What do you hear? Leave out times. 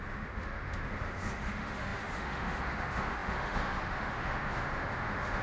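Steady road and wind noise inside a car cruising at motorway speed, with a low rumble beneath.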